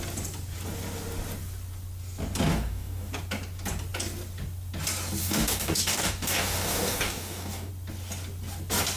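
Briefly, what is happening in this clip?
HP printer-scanner all-in-one starting a print job: two short clicks.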